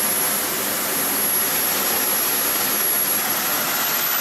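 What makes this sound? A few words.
jet engine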